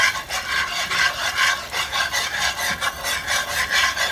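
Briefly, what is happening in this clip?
Wooden spoon scraping across the bottom of a cast-iron skillet in a fast, steady back-and-forth, stirring a thick oil-and-flour roux at the blonde stage. It is kept moving constantly so the flour doesn't settle on the bottom and burn.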